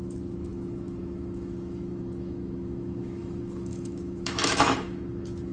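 Metal dangle earrings set with red rhinestones clinking and rattling together as they are dropped onto the table, once, about two thirds of the way in, with small faint clicks of handling before it. A steady low hum runs underneath.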